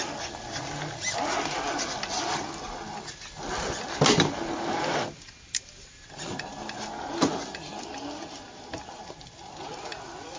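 Traxxas TRX4 Bronco RC crawler's electric motor and gears whining in surges as it crawls over rock, with one sharp knock about four seconds in. The whine then fades as the truck moves away.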